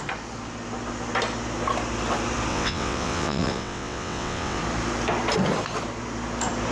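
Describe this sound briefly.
A press running with a steady low hum while scrap metal clanks and knocks repeatedly.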